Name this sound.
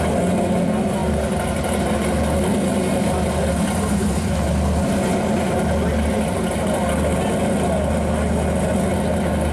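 car engine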